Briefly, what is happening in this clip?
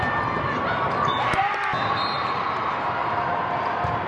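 Volleyballs being struck and bouncing during indoor rallies, sharp slaps over the steady chatter of a crowd in a large, echoing hall.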